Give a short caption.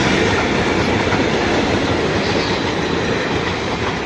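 Railway milk tank wagons of a freight train rolling past at speed.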